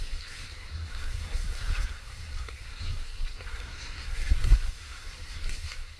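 Wind buffeting a helmet or body-mounted action camera's microphone as a snowboarder rides fast through powder, a gusty low rumble that swells about four and a half seconds in. Under it, the faint hiss of the snowboard sliding and turning through the snow.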